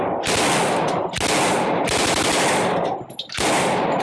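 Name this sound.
submachine gun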